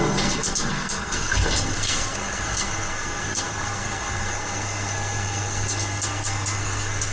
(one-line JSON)
{"title": "Niévroz, Rue Henri Jomain, electric gate", "date": "2011-12-24 18:31:00", "description": "Electric gate and a plane near the end.\nSD-702, Me-64, NOS.", "latitude": "45.82", "longitude": "5.07", "altitude": "184", "timezone": "Europe/Paris"}